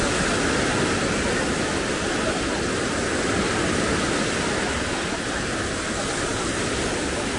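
Steady outdoor noise of surf and traffic blended together, with no single event standing out.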